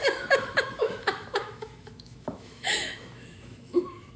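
A person laughing in a run of short ha-ha bursts, about four a second, trailing off after about two seconds.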